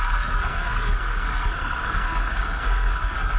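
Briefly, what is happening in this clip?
Motorcycle cruising at steady highway speed: constant wind rush over the camera's microphone mixed with the engine's even drone, with no change in speed or gear.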